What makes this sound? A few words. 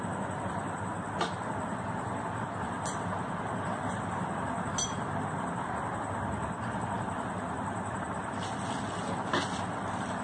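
background noise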